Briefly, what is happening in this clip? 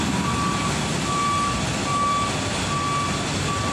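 Heavy diesel machinery, a wheel loader and excavators, running steadily while a reversing alarm beeps at a regular pace.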